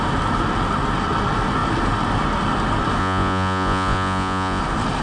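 Steady hiss of onions frying in a steel pot on a lit gas burner.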